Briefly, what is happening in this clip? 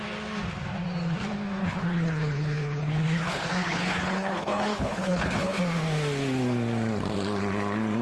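Hyundai i20 N Rally2 rally car's turbocharged four-cylinder engine driven hard past, its note rising and falling again and again as it brakes, shifts and accelerates. Several separate passes are cut together.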